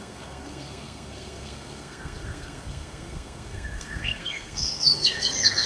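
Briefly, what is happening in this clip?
A cast net is thrown and hits the pond water.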